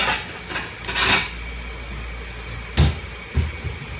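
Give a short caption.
Roti tikkis shallow-frying in oil in a nonstick pan, a steady sizzle.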